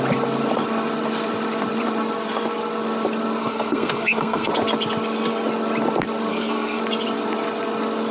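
Steady electrical hum under scattered light taps, rustles and faint short squeaks from a child shifting about on a couch, with one sharp click about six seconds in.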